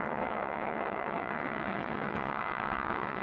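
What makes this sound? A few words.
jet engine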